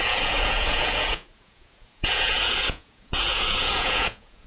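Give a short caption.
Hot air rework station blowing through a medium nozzle at 500 degrees onto a large laptop graphics chip to reflow its solder balls.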